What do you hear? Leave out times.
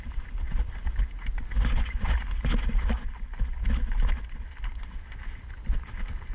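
Mountain bike rolling over loose, rocky ground.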